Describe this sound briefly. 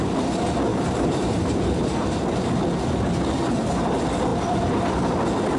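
Talyllyn Railway narrow-gauge steam train running along the line, heard from a carriage: a steady loud rumble of the carriages on the rails with faint, scattered clicks of the wheels over the track.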